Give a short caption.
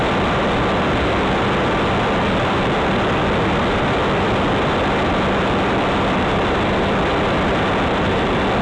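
Loud, steady drone of a radio-controlled model airplane's motor and propeller mixed with wind rush, picked up by a camera mounted on the plane in flight. It has a constant low hum underneath and does not change in pitch.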